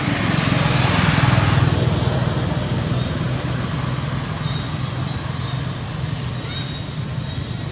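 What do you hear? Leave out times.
Low, steady engine hum of passing motor traffic.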